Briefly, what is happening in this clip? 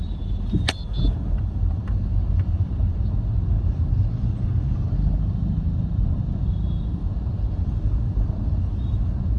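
Steady low rumble and road noise of a vehicle driving through town traffic, heard from on board.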